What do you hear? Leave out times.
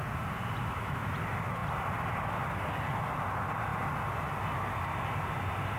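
Airbus A330's Rolls-Royce Trent 700 jet engines running at taxi power as the airliner rolls slowly, a steady rumble and whine that swells and fades gently.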